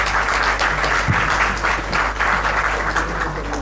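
Audience applauding, the clapping thinning out toward the end, with a single low thump about a second in.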